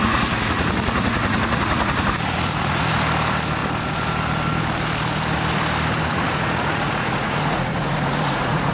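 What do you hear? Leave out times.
Turbine helicopter, a military Bell UH-1 Huey, running on the ground with its rotors turning: a steady, unbroken drone of engine and rotor noise.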